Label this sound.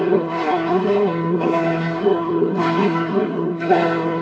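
church bells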